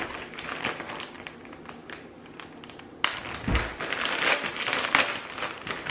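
Plastic bag of shredded cheese crinkling as it is handled and tipped over a bowl, growing louder and denser about three seconds in, with a dull low bump just after.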